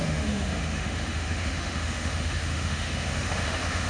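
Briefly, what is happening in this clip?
Suzuki Jimny engines idling with a steady low drone, as an older-generation Jimny creeps forward at low revs.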